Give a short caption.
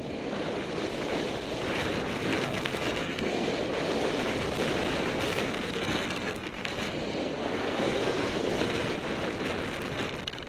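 Wind rushing over the camera's microphone during a fast ski descent, mixed with skis scraping over hard, thin snow.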